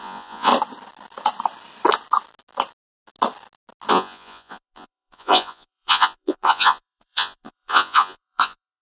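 Wet mouth clicks and smacks of someone chewing a soft, chewy orange fruit-toffee candy: short, irregular smacks, one or two a second, coming thicker a little past the middle.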